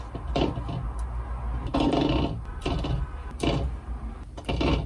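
Peeled hard-boiled eggs being dropped one at a time into a bamboo bowl: about five dull knocks, the loudest about one and a half seconds in, over a low steady hum.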